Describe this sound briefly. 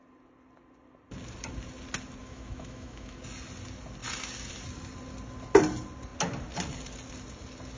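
Chicken wings sizzling on a grill grate, with sharp clicks and knocks of metal tongs against the grate as they are turned.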